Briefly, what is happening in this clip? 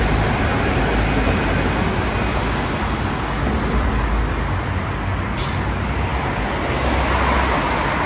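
City street traffic noise.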